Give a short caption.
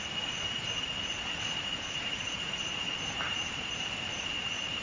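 Steady high-pitched insect drone of the rainforest.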